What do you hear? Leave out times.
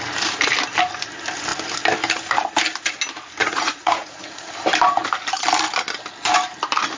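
Dishwashing at a stainless steel sink: tap water running into soapy water while plastic cups, bowls and plates clatter and knock as they are handled and scrubbed.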